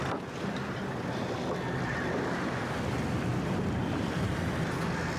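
Wind buffeting the microphone and choppy sea washing against a fishing boat's hull, over a steady low hum from the boat.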